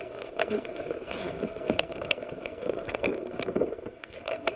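Fluffy slime of glue and shaving cream being stirred with a wooden stick in a glass bowl, giving a run of quick, irregular sticky clicks as the air-freshener activator is mixed in.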